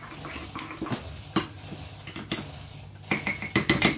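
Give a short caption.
A spoon clinking and scraping against a bowl as icing sugar and water are stirred into a thin icing.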